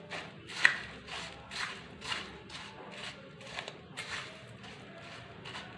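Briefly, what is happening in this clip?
Metal spoon stirring dry bhel mix of puffed rice and farsan in a stainless steel bowl.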